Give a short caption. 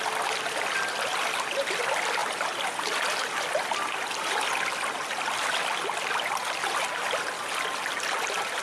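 Small waterfall: water splashing and trickling in a steady, even rush.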